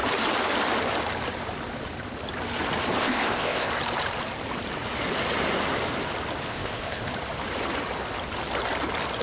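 Ocean surf: waves breaking and washing in and out, with a loud surge about half a second in and gentler swells every two to three seconds after.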